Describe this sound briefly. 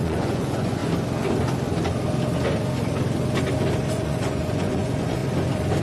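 Small tourist train running along its track, heard from on board: steady engine and wheel noise throughout.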